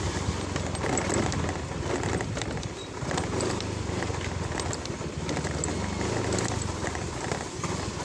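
Yamaha Mio i 125 scooter's small single-cylinder engine running steadily as it rides at low speed, with scattered clicks and rattles over it.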